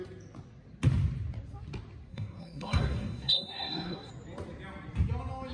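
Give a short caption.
Basketball bouncing on a hardwood gym floor during a game, with repeated sharp knocks, under a steady hubbub of players' and spectators' voices echoing in a large gym.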